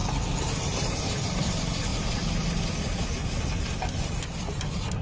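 A steady low engine rumble, with a few sharp clicks about four to five seconds in.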